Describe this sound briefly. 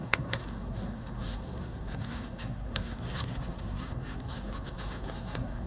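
Paper strips rustling and crinkling as they are folded over each other into a concertina.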